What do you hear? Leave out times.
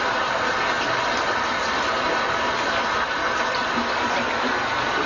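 Steady rush of running water, unbroken and even.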